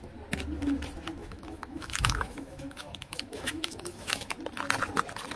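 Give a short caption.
Clear plastic card sleeves and hard plastic card holders crinkling, rustling and clicking as a stack of photocards is handled and flipped through, with many short irregular clicks.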